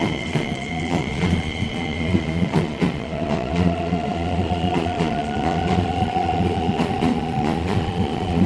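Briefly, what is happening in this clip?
Keisei 3100 series electric train pulling out along the platform: the traction motors whine, one tone rising in pitch as the train gathers speed, over a low rumble and wheels clacking on rail joints.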